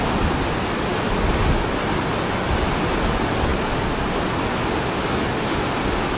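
Steady rush of whitewater at a waterfall, pouring through a rocky channel.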